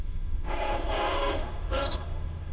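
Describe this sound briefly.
Long Island Rail Road diesel passenger train, an EMD DM30AC locomotive hauling Kawasaki C3 bi-level cars, approaching and passing.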